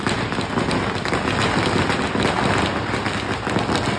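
Firecrackers going off in a rapid, dense string of pops and crackles that doesn't let up, lit on the ground just before.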